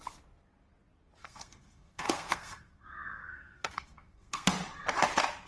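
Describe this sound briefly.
Plastic audio cassette cases clacking and rattling against each other as they are handled, in several short bursts.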